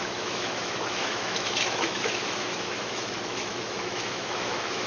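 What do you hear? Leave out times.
Harbour-side ambience: water lapping and wind noise, with a faint steady low hum underneath.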